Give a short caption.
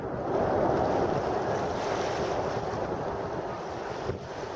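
Jet roar from a formation of Aermacchi MB-339 jet trainers, each with a single Viper turbojet, passing overhead.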